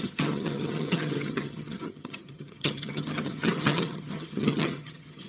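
Hard-shell suitcase being handled and opened: a run of irregular knocks and clatters from the case and its contents, busiest in two stretches.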